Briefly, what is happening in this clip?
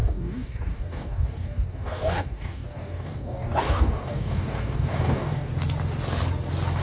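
A steady, high-pitched insect chorus with a low rumble of wind on the microphone underneath.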